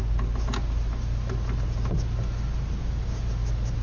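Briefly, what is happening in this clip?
Scattered light clicks and a duller knock of a gloved hand and wrench working at a power steering pressure hose fitting, over a steady low hum.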